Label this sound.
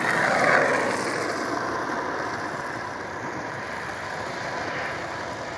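road traffic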